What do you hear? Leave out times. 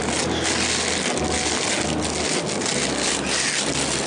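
Plastic piping bag full of chocolate ganache crinkling and rustling irregularly as it is gripped, squeezed and twisted in gloved hands.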